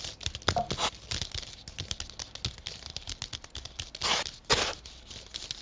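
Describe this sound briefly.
Close-up handling noises of clay sculpting: modelling clay being torn, pressed and worked by hand, with scattered small clicks and taps.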